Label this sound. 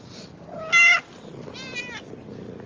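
cat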